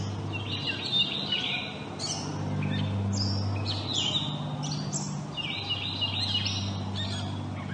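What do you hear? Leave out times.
Wild songbirds chirping and singing busily, with many short chirps and trills, over a low steady hum.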